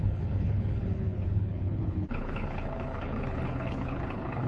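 City bus engine running with a steady low hum, heard from inside the cabin. About two seconds in, the sound cuts abruptly to engine noise from the street side, with a steady higher whine over it.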